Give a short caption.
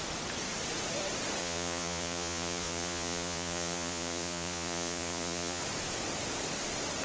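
Steady rushing roar of the Reichenbach Falls waterfall.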